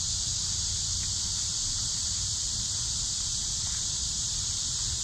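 Steady, high-pitched insect chorus droning without a break, with a faint low rumble underneath.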